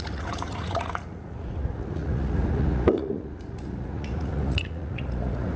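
Water poured from a glass pitcher into a small glass jar to rinse out leftover blended spice paste, running for about the first second. A sharp knock comes about three seconds in as the jar is handled, with a few lighter clicks, over the steady sizzle of spice paste frying in a wok.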